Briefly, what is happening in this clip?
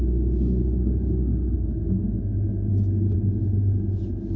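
Steady low rumble of a moving car heard from inside the cabin: engine and road noise, with a few faint clicks.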